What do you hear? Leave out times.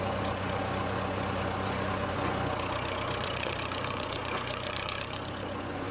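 Engine of a vintage Priestman Tiger cable excavator running steadily while the machine works.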